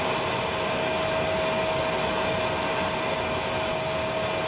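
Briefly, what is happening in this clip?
Cockpit noise of an L-29 Delfin jet trainer in flight: its single Motorlet M-701 turbojet runs at a steady setting under a rush of airflow. A constant whine sits over the noise.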